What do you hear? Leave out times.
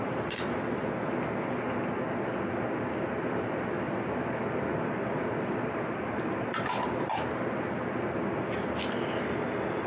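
Steady low hiss of small-room background noise, with a few brief clicks.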